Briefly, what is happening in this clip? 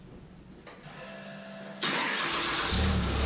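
A truck door shuts.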